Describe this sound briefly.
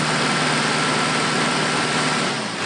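Gehl RS5-34 telehandler's diesel engine running, its revs rising and falling several times as the boom and fork carriage are worked.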